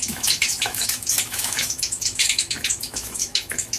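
A hand stirring and rubbing a dry flour mix of maida and cornflour in a steel bowl: a continuous dry rustling and scraping made of quick repeated strokes.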